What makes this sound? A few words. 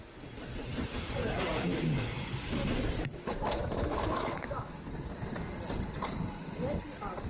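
shout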